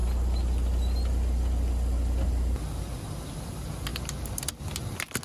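Car engine running with a steady low hum as the tyre rolls slowly over a toothpaste tube. In the second half a hard plastic toy ball is crushed under the tyre, cracking and snapping in a rapid run of sharp cracks that builds to the loudest ones near the end.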